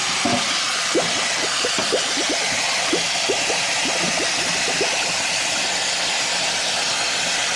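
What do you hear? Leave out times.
Kitchen tap running in a steady stream into a stainless steel colander of pork chops in the sink, with splashing as hands turn and rinse the meat under the water.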